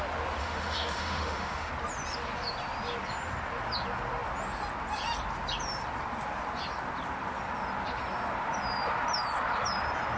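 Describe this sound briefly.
German shepherd puppies whining and yipping briefly while tussling in play, a few short falling whines.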